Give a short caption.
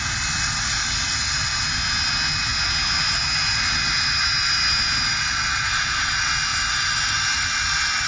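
Jet car's jet engine running: a loud, steady rush with thin high whines that slowly drop in pitch.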